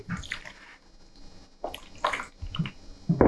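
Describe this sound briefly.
Liquid ceramic glaze poured from a stainless steel pitcher over the outside of a bisque-fired vase, splashing and dripping into a basin of glaze below in an irregular run of small splashes.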